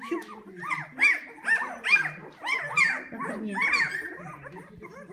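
Newborn poodle puppies crying: many overlapping short, high, arching squeals and whimpers several times a second, the calls of hungry puppies wanting to nurse. The cries are loudest around the middle and thin out near the end.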